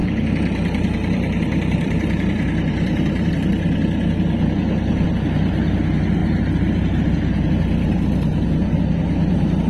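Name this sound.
tractor engine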